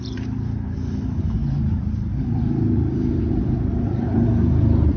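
A motor vehicle's engine running with a low hum, growing steadily louder, its pitch shifting about two seconds in.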